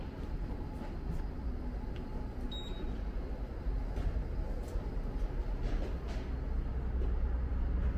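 Steady low vehicle rumble, growing somewhat stronger about halfway through, with a few faint scattered clicks and taps.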